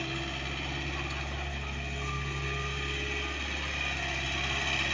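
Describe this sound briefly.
Kobelco mini excavator's diesel engine running steadily as it swings and digs.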